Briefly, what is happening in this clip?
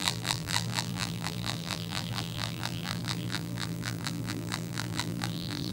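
Green woodpeckers at the nest hole.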